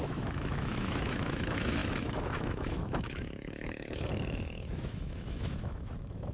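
KTM enduro dirt bike engine running under heavy wind buffeting on the helmet microphone. About three seconds in comes a short clatter of knocks as the bike goes down on its side in the rut.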